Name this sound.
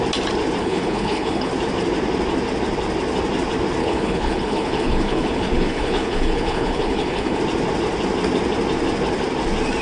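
hum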